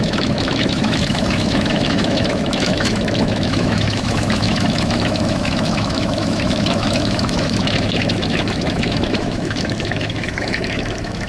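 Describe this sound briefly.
A whole chicken deep-frying in 350°F peanut oil in a turkey-fryer pot: the oil bubbles and sizzles hard.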